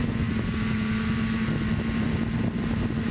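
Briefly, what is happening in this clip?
Multirotor drone's electric motors and propellers buzzing loudly, recorded by the onboard camera, the pitch wavering up and down as the throttle changes.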